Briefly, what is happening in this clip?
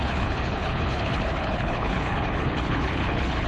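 Steady rush of wind on the microphone of a camera mounted on a moving motorcycle, with the bike's engine running underneath as it rides at a constant pace through city traffic.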